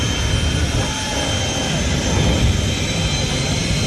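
Two jet dragsters' turbojet engines running at the starting line with afterburners lit, a loud, steady roar that dips slightly about a second in.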